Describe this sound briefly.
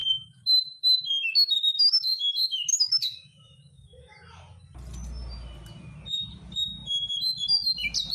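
Caged jongkangan songbird singing its call, rendered as "king kung kang king": scattered chirps.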